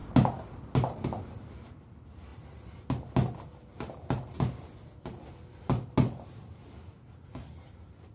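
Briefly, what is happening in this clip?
Boxing gloves punching a reflex ball hung on a cord, in irregular sharp smacks, often two or three in quick succession, with gaps between combinations.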